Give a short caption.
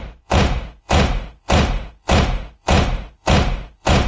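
Car door slamming shut with a solid thunk.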